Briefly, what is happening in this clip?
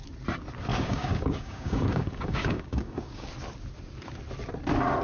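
Footsteps and crunching on gravel beside a burning steel-drum burn barrel, with scattered knocks and crackles.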